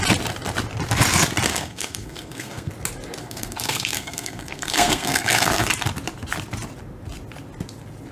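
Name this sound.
foil wrapper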